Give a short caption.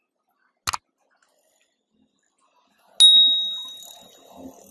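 Handmade wooden toy gun's mechanism worked by hand.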